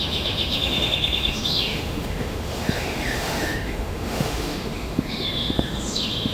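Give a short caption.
Several songbirds singing over one another, with short whistles and chirps.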